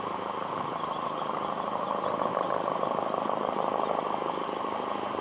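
Helicopter rotor chop: a fast, even pulsing drone that swells a little in the middle.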